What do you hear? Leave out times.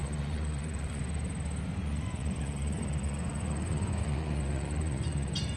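Low steady rumble of a train still out of sight, coming closer along the line.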